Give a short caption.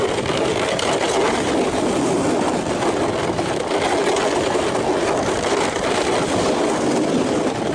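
Sled sliding fast over crusted snow and ice while pulled by a traction kite, a steady rough scraping noise.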